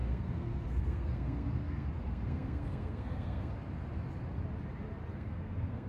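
Riverside city night ambience: a steady low rumble of road traffic, with faint voices of people talking in the distance.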